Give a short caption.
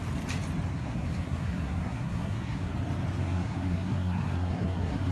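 Engine running steadily, a low even drone throughout with faint clicks over it.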